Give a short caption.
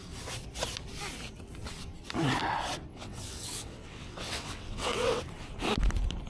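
Handing M1 500 spinning reel's drag buzzing in short, irregular bursts as a heavy hooked fish takes line.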